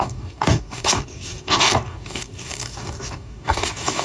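Handling of a Blu-ray box set's cardboard packaging: three light clicks and taps in the first second or so, then a short scraping rustle and a few soft rustles.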